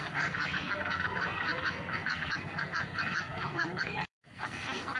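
A flock of domestic ducks quacking, many short quacks overlapping in quick succession. The sound cuts out completely for a moment a little after four seconds, then the quacking resumes.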